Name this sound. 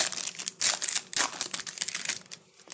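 card pack wrapper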